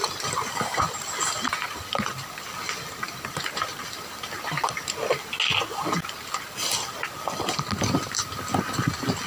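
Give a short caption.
Footsteps crunching through dry grass and twigs on a hillside: scattered, irregular snaps and rustles.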